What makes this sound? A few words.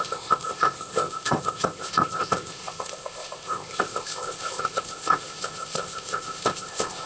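grinding stone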